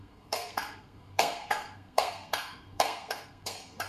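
Rocker switch on an LED bulb test box clicked repeatedly, about five pairs of sharp clicks a little under a second apart. The bulb is being flicked on and off several times in a row, a switching test of the LED lamp.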